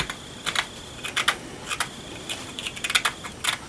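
Small metal tool scraping hardened crayon wax off the edge of a gourd pendant: quick, irregular scraping strokes, sometimes several in a second, with short pauses between.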